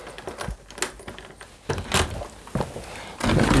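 A few scattered clicks and knocks, the clearest about one and two seconds in, as the conservatory door is unlatched and opened onto the garden.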